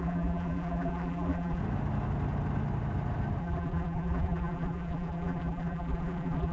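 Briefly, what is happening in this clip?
Cummins 14-litre inline-six diesel of a 1986 Peterbilt 359 dump truck running steadily while its PTO drives the hydraulic hoist that raises the dump bed.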